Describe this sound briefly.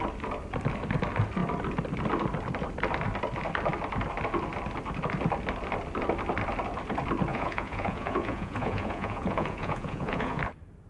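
Rapid computer-keyboard typing.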